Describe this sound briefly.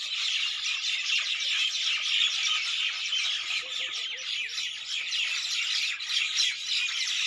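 Many birds chirping and calling at once in a dense, unbroken chorus that stays at an even level.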